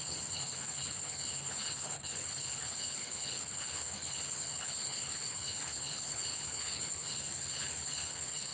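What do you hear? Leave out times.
Night chorus of crickets: a continuous high, pulsing trill.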